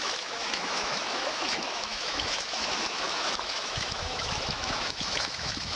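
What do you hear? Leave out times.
Small sea waves lapping and washing over a rocky shore in a steady hiss.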